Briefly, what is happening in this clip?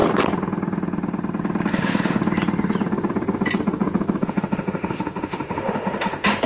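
Luxman VS-300 vacuum pump for the PD-300 turntable switching on with a sharp click.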